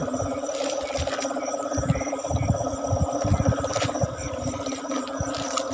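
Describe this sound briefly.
A dense chorus of rice-field frogs calling after rain: a continuous mass of rapid, pulsing croaks, with steady high insect trills above it. Scattered low thumps from handling run through it.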